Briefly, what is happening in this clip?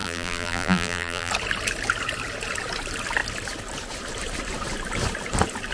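Clear mountain stream trickling over stones, with small splashes of water as a muddy sneaker is washed in it by hand.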